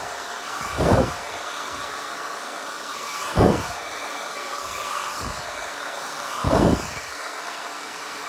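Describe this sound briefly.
Handheld hair dryer running steadily as it blows a wet wig dry, with low thumps now and then.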